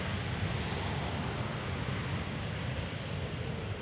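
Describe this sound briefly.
Twin rear-mounted turbofan engines of a Gulfstream business jet, running at high power with a steady jet roar as the aircraft rolls away down the runway.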